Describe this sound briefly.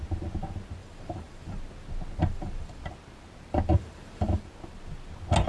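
Irregular knocks, clicks and light clatter as a vintage Tonka toy truck's pressed-steel chassis and wheel-and-axle assembly are handled, turned over and set down on a carpeted workbench.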